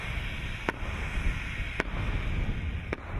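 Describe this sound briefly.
Tango automatic firework (a multi-shot cake) firing.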